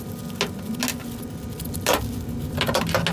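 Large scissors snipping open plastic bags, with plastic crinkling and the clinks of small steel lathe tool holders being unwrapped and handled. The sound is a string of sharp clicks and clinks, with several close together in the second half.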